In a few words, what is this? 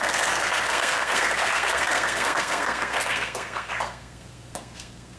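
applause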